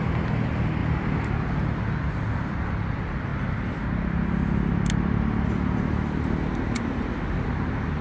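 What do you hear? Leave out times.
Benelli TRK702X's 693 cc twin-cylinder engine idling steadily.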